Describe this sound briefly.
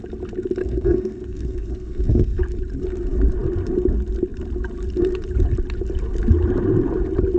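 Muffled underwater noise heard through a submerged camera: a steady low rush of moving water, with scattered faint clicks.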